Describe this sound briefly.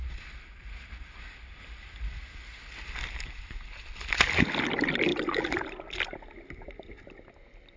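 Strong wind buffeting a head-mounted action camera's microphone, over the splash and slosh of choppy sea water around a paddled sea kayak.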